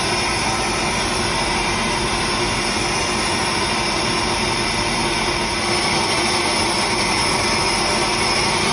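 Handheld propane torch on a disposable propane cylinder, its flame hissing steadily as it heats aluminum for brazing; the hiss grows a little louder about five and a half seconds in.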